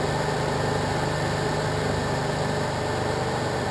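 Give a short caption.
SD-1 Minisport ultralight's engine and propeller running steadily in flight, heard inside the small cockpit with a constant rush of airflow.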